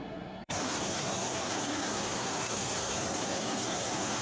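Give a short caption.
Rain-swollen stream rushing over rocky rapids: a steady, loud rush of water.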